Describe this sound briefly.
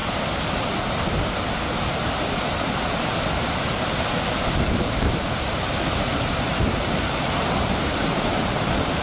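Steady rush of heavy white water pouring from dam spillway gates down a rocky gorge.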